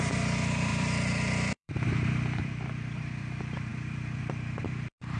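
A small engine running steadily at a constant speed, a low hum with a few faint ticks over it. The hum cuts out for an instant twice.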